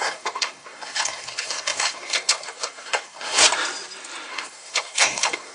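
Irregular light clicks and knocks, a few a second, with a couple of brief hissing smears: objects being handled and set down.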